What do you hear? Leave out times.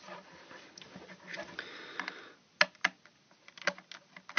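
Small screwdriver working a screw out of the casing of a 28-LED USB lamp while the lamp is handled: a short scraping sound.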